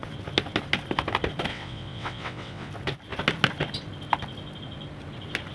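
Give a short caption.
Plastic spatula mashing crumbly steamed bait in a plastic bowl: irregular clicks, taps and scrapes as it presses the bait against the bowl. A thin steady high tone comes and goes in the background.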